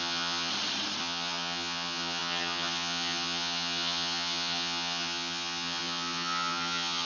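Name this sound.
voices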